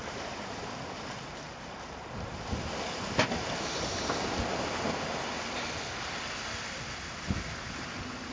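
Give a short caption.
Mitsubishi L200 pickup's engine working as it drives through deep mud, largely buried under wind noise on the microphone that swells and fades.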